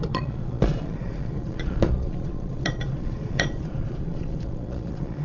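Gloved hand mixing chicken pieces with flour, spices and oil in a glass bowl: several sharp clinks of glass as the bowl is knocked, the loudest about two and a half and three seconds in, over a steady low hum.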